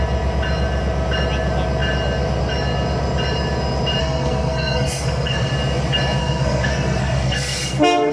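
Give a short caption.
Diesel locomotive horn sounding a chord of several notes.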